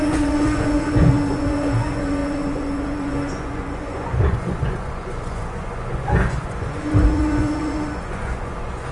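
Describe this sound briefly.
Inside a SEPTA Regional Rail passenger car: the steady low rumble of the train running, with occasional knocks.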